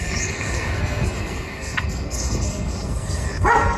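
Outdoor ambience: faint distant birds calling, with one short chirp about one and a half seconds in, over a low rumble.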